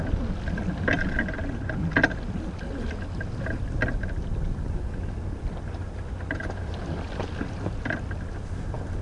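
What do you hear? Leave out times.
C&C 110 sailboat under sail: water rushing along the hull over a steady low rumble of wind on the microphone, with scattered light clicks and knocks.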